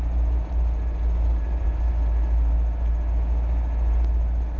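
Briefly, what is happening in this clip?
Mercedes-Benz MB Trac 800 tractor's diesel engine running steadily as it drives along at road speed, heard from inside the cab, with most of its sound a deep bass drone.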